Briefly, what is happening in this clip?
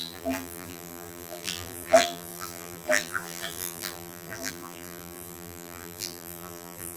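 Close-miked mouth sounds of a person chewing handfuls of rice and curry eaten by hand: wet chewing with sharp clicks and smacks that come in bursts, with quieter pauses between mouthfuls.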